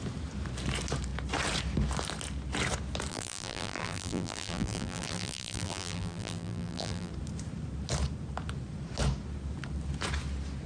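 Soft slime being stretched, squeezed in the fists and poked by hand, giving a run of sharp crackles and small pops as air pockets in it burst. The crackles come thick in the first half and thin out later, with one louder pop near the end.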